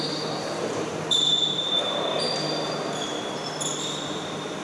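Basketball shoes squeaking on a hardwood court: a string of short high squeaks at shifting pitches, the loudest about a second in, over the low hum of a large sports hall.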